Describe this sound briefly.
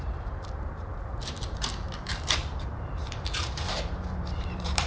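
Plastic film and masking tape being peeled off a fresh epoxy patch on a fibreglass hull.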